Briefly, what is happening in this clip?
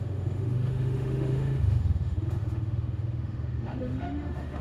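A steady low engine hum, with indistinct voices and a few sharp metallic clicks.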